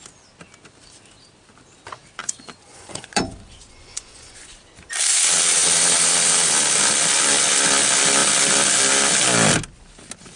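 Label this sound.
cordless drill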